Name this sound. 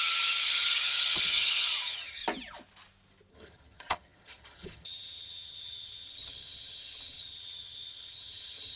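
router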